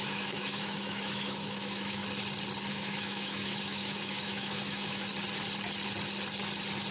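Smoked bacon sizzling in a nonstick frying pan as its fat renders out, stirred now and then with a wooden spatula. A steady low hum runs underneath.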